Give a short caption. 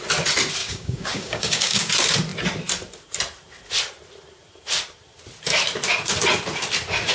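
A small Yorkie-poo dog's claws clattering and scrabbling on a hardwood floor and rug in quick irregular bursts with short pauses between them, the frantic running of a dog after its bath.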